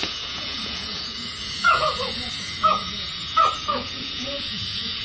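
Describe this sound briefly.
Liquefied gas spraying from an upturned canister onto a steel cylinder liner to chill it: a steady hiss, broken by short sharp pops or spits at irregular intervals, about a dozen in all.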